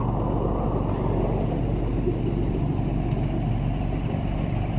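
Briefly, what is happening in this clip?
Miniature railway train running along its track, heard from one of its passenger cars: a steady, unbroken low rumble of the locomotive and wheels.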